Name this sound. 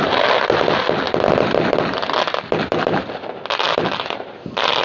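fireworks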